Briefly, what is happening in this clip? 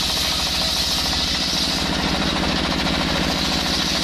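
Stationary diesel engine running steadily, belt-driving a large circular saw blade as it rips lengthwise through a hard coconut-palm log. The saw's high cutting noise sits over the engine's rhythmic beat.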